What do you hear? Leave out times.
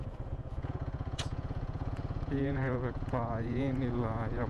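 Motorcycle engine running steadily under way on a rough dirt track.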